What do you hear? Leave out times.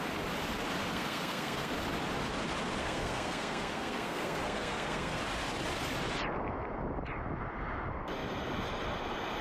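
Whitewater rapids rushing loudly and steadily.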